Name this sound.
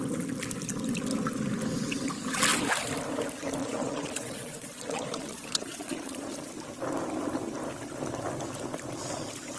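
water splashing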